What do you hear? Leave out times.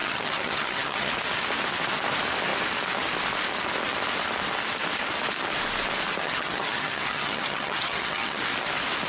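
Heavy rain falling steadily: an even hiss of rain with many sharp ticks of single drops striking close by.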